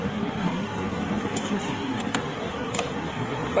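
Steady background hum with a few faint light clicks as a metal bar clamp is fitted to the board. The router is not running.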